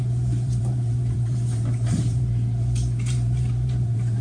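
Steady low hum of room tone, with a few faint rustles.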